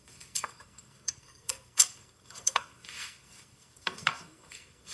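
Scattered light metallic clicks and clinks, about half a dozen in a few seconds, as metal fittings and a small bracket are handled around a fuel pressure regulator, over a faint low steady hum.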